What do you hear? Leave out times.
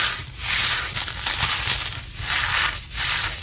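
Dry, crumbly powder blocks crushed by hand.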